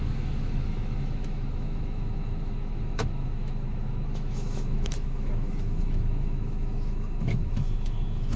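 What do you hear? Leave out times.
Steady low rumble of a car's engine and tyres, heard from inside the car as it drives along a road.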